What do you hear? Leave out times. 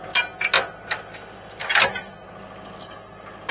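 Skid steer idling with a steady hum, under a string of short, sharp metal knocks and clanks from someone climbing onto the machine.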